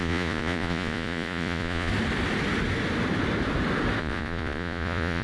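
Waterfall: falling, rushing water making a steady, dense noise that holds at one level throughout.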